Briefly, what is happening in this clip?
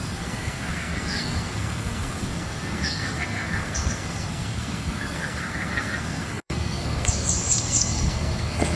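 Wild birds chirping outdoors.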